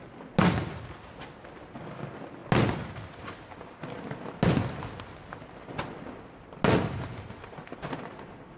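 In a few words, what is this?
fireworks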